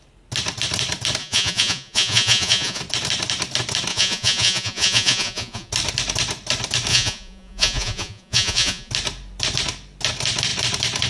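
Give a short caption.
Restored Olivetti Lettera 32 manual portable typewriter being typed on.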